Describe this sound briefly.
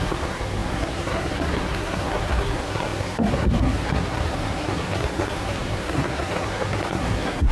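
Steady hiss of an early sound-film soundtrack.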